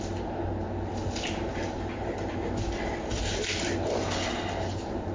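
Soft crinkling and rustling of a clear plastic card sleeve handled in gloved hands. It comes in scattered short bursts, the loudest about three and a half seconds in, over a faint low steady hum.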